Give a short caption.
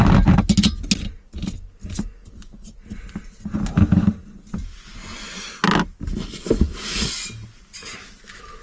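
Handling noise of camp gear: rustling and scraping of clothes and bedding with scattered clicks and knocks as Jetboil stove parts and a flask are picked up and set down.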